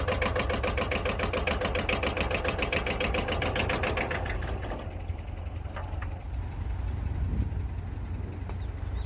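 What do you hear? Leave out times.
A 16-horsepower compact tractor's small diesel engine runs with a rapid, even clatter as the tractor drives.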